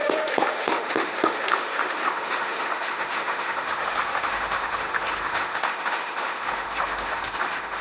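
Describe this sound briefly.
Audience applauding.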